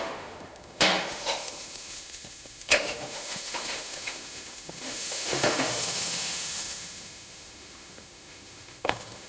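Thick bone-in tomahawk steak sizzling on a gas grill's grate as it is lifted off with metal tongs, with a few sharp clicks of metal on metal. The sizzle swells about halfway through, and there is another sharp knock near the end.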